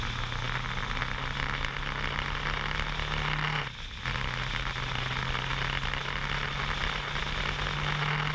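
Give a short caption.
Motorcycle engine running steadily at road speed, heard from on board with heavy wind rush over the microphone.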